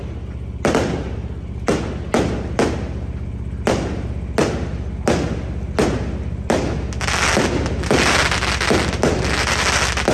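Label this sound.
fireworks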